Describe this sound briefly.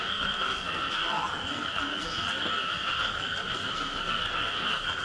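A dense chorus of frogs calling together after rain, forming a steady unbroken trill.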